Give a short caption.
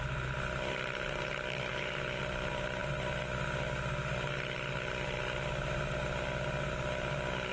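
A biplane's piston engine running steadily in cruising flight, a loud even drone mixed with the rush of airflow over the wing.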